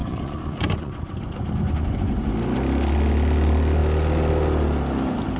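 Jon boat's outboard motor running under way, growing louder about a second in as it is throttled up, then shut off suddenly near the end.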